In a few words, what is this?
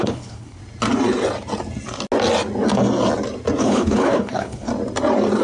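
stirring pot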